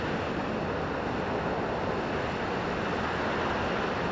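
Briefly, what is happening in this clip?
Waterfall running full, a steady rush of falling water with no breaks.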